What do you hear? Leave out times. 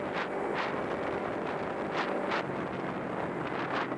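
Wind buffeting the microphone on a moving Kawasaki Ninja 250 sport bike, with its parallel-twin engine running steadily underneath. Several short gusts of wind noise stand out over the steady rush.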